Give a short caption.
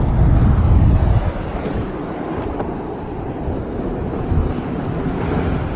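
Wind buffeting the action camera's microphone over surf washing against a rocky shore.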